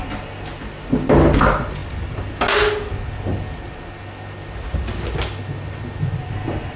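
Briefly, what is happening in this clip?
A cat pawing and rattling a round metal doorknob, with small scrabbling clicks.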